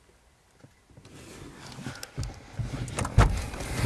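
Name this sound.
car door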